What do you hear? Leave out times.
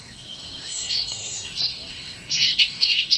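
Songbirds singing: repeated chirps, whistled notes that slide up and down, and quick trills.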